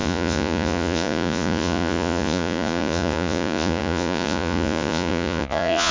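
Steady low hum and hiss inside the cab of the Ueno suspended monorail car standing at a station in rain. About five and a half seconds in it breaks off sharply and gives way to louder, busier sound with a short steady tone.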